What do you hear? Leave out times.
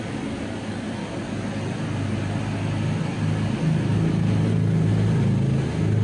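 Handheld canister gas torch burning with a steady rushing hiss as its flame plays over a coated motorcycle exhaust pipe.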